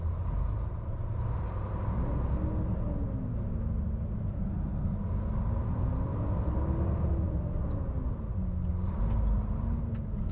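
Volvo semi-truck's diesel engine running, heard from inside the cab as the truck pulls forward and turns, with a steady low rumble and an engine note that rises and falls slowly as the revs change.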